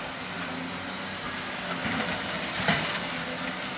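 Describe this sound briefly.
Heavy diesel construction machinery running steadily, its engine note wavering slightly, with a few sharp clanks.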